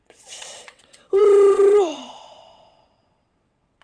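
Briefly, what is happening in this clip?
Runs of light, quick clicks from an Xbox One controller's buttons as letters are picked one by one on the on-screen keyboard.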